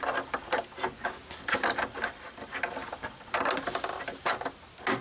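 Plastic LEGO pieces clicking and knocking irregularly as the model is handled, with one sharper click about five seconds in.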